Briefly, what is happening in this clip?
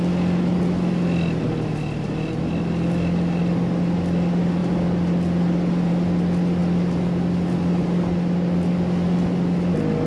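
Built 350 cubic-inch Chevy V8 inboard of a 1991 Malibu ski boat running steadily at speed, with water rushing along the hull.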